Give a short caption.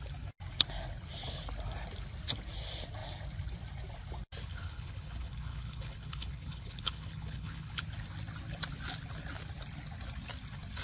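Close-up eating sounds: scattered soft clicks of chewing and lip smacks while grilled fish is eaten with the fingers, over a low steady murmur of running creek water.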